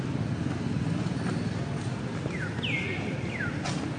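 Short high-pitched animal calls, three in the second half, each sliding quickly down in pitch and one levelling off briefly, over a low steady rustle. A sharp click comes near the end.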